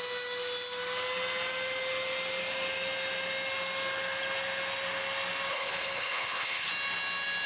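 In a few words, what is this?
rotary tool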